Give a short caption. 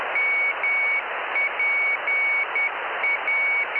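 Morse code (CW) telemetry beacon from the Jugnu CubeSat heard through a radio receiver. A single steady high tone keys on and off in dots and dashes, spelling the satellite's name and telemetry, over loud, steady receiver hiss. It starts a moment in, out of silence.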